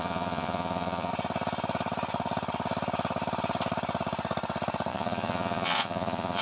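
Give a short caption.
Small petrol engine of a mini cultivator (walk-behind tiller) being pull-started.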